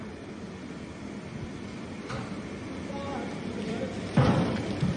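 Steady roar of a large gas burner under a biryani handi, growing louder. About four seconds in, a loud rushing splash as boiled rice and its water are poured into a bamboo strainer basket.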